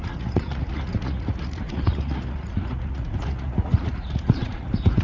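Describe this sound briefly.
A horse's hoofbeats on a dirt arena at a lope, a steady rhythm of soft thuds.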